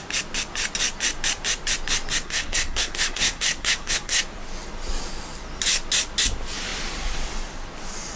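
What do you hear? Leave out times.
Stick of charcoal hatching on drawing paper.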